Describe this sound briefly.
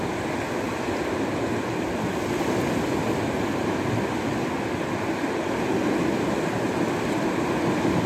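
Steady rushing noise of wind and sea with no distinct events.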